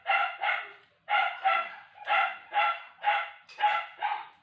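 A dog barking repeatedly: about a dozen short barks, often two in quick succession.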